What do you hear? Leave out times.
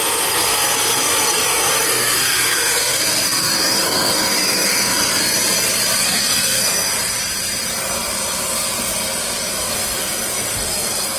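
Vacuum motor of a detailing extractor running steadily with a high whine.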